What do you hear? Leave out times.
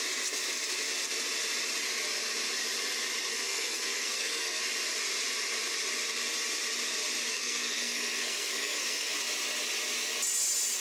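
Electric countertop blender running steadily at speed, grinding tomatoes, garlic, onion and water into a purée.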